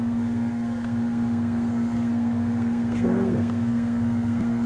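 A steady low hum, with one short voice-like sound a little over three seconds in.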